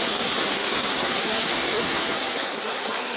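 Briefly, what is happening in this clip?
Small rocky stream running steadily over stones, its flow swollen after a night of rain.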